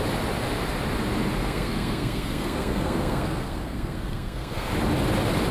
Qianshuiwan Bay, Sanzhi Dist., New Taipei City - Sound of the waves
Waterfront Park, Sound of the waves, Aircraft flying through
New Taipei City, Taiwan